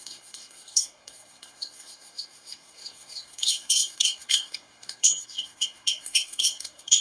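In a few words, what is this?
tire patch stitcher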